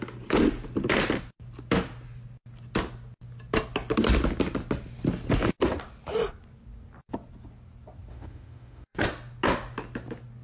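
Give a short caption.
Fidget toys being set down, pushed and picked up on a paper sheet over a rug: irregular light thunks and taps, with paper rustling and sliding between them.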